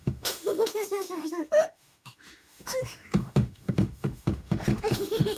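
Laughter in runs of quick, breathy bursts, with a baby's high, wavering squeal about a second in and again near the end.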